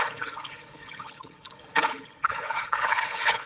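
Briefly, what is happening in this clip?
Muddy water in a small hole being splashed and sloshed by hand.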